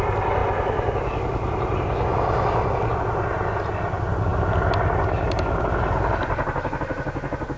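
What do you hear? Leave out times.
Boeing Chinook tandem-rotor helicopter flying past, its twin rotors beating in a rapid, steady chop over engine rumble.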